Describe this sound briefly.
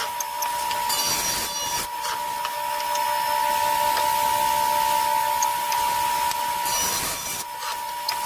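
Table saw running with a steady whine while hickory boards are ripped through it to trim their edges straight. Several passes of the blade through the wood each bring a louder stretch of cutting noise.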